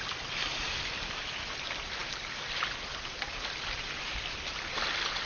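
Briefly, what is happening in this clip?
Gentle saltwater lapping and trickling against the kayak and the shoreline rocks, with scattered small drips and splashes and a low rumble of light wind on the microphone.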